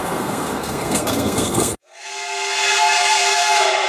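Steady street traffic noise for about two seconds, then an abrupt cut to a steam locomotive's whistle: one long blast of several tones sounding together, swelling in over about a second and then held.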